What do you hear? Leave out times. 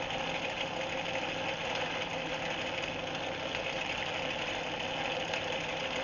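The V8 engines of a 1964 NASCAR stock-car field running together in a steady drone, heard off an old phonograph record.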